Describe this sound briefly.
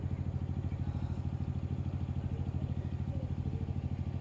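Boat engine running steadily close by, a low, even, rapid chugging throb.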